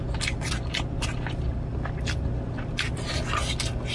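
Close-up eating sounds: a person chewing rice with wet mouth clicks and smacks, and a plastic spoon scooping and clicking against a plastic meal tray. The sharp clicks come irregularly, about seven over the few seconds.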